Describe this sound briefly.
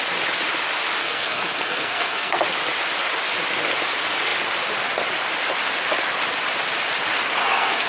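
Steady rushing of a mountain stream, with a few sharp pops from a wood fire catching in a fire stand.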